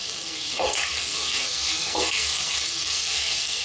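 Sliced onions and tomatoes frying in oil in a kadai, a faint steady sizzle, with a wooden spatula stirring and scraping the pan a couple of times.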